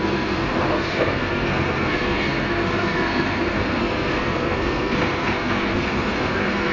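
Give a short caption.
Steady running noise of commercial kitchen machinery, the overhead extractor hood and conveyor pizza ovens, with a constant low hum.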